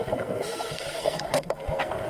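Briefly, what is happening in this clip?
Scuba regulator breathing heard underwater through an action camera's waterproof housing.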